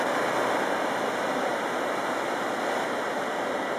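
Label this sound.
boat wake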